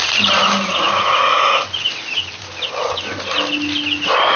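A brood of young chicks peeping, many short high cheeps overlapping throughout. A soft rushing noise runs under them, strongest in the first two seconds and again near the end.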